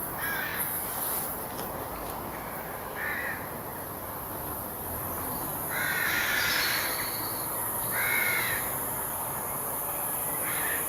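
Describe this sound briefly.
A bird calling repeatedly in short calls, about a dozen in all.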